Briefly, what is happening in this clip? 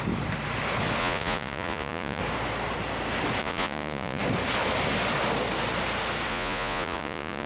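Surf breaking and washing up the slipway, in several swelling surges, with wind buffeting the microphone.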